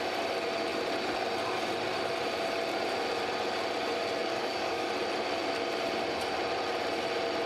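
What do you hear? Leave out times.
Bernardo P 600 G metal lathe running while a parting-off blade cuts steadily into a spinning stainless-steel bar: an even machining sound over the machine's steady whine, with no chatter.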